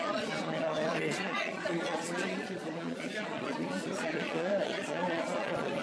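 Crowd chatter in a bar: many voices talking over one another at a steady, moderate level.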